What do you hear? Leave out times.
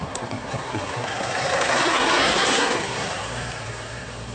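Vehicle engines running at low speed on a road.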